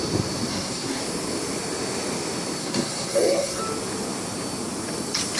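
An R188 subway train standing at the platform, its equipment humming steadily with a thin high whine, and a couple of sharp knocks near the end.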